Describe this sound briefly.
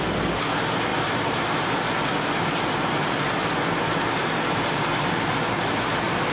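Machinery of a mechanised olive mill running: a steady, dense clatter and rush.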